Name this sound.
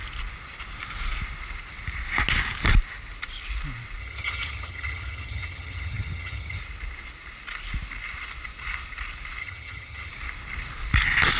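skis on snow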